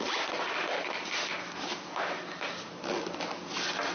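Canvas bag fabric rustling and a metal zipper being tugged back and forth, with a few sharp clicks, as fabric snagged in the zipper teeth is worked free.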